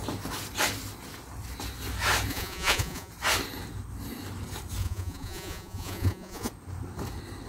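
Scattered light clicks and scrapes of saw parts being handled while the opened gear train is inspected, with the loudest cluster about two to three seconds in.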